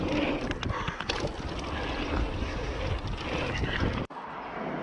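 Wind buffeting an action-camera microphone over a mountain bike rolling fast on hard-packed dirt jumps, with knocks and rattles from the bike. The rush cuts off suddenly a little over three and a half seconds in, leaving a quieter, steadier background.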